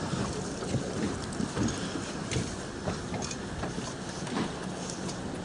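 Small fishing boat on choppy sea: steady wind and water noise against the hull, with a low steady hum and scattered knocks and clicks from handling aboard.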